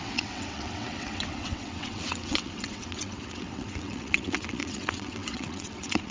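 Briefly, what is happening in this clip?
Small live fish flapping and wriggling in a mesh keep net, giving scattered light taps and rustles, over a steady low rush of river water.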